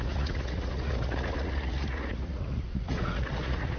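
Mountain bike descending a dirt trail, heard from a camera on the rider: wind buffeting the microphone and a steady low rumble of tyres on dirt, with scattered clicks and rattles from the bike.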